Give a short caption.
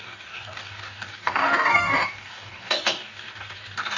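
Chicken pieces sizzling in a stainless steel saucepan while being stirred, the metal utensil clicking and scraping against the pot many times.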